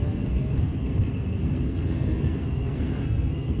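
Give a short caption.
Steady low rumble of a moving NS passenger train, heard from inside the carriage: running gear and wheels on the rails.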